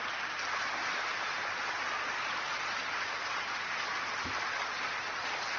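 Audience in a large hall applauding, steady clapping throughout.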